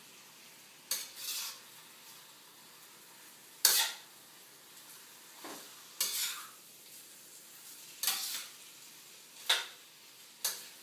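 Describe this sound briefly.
A metal utensil scraping and knocking against a steel wok as chicken livers are stirred and browned over a gas flame: about a dozen separate, irregular strokes, with a faint sizzle between them.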